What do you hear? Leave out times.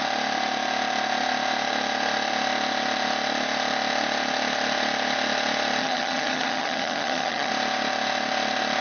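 Brand-new HDX F 2.6 single-cylinder four-stroke outboard motor running steadily at a constant speed in a test barrel.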